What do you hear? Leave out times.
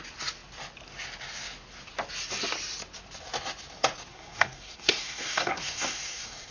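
Paper pages of a hardback coloring book being turned one after another, with hands rubbing the spreads flat.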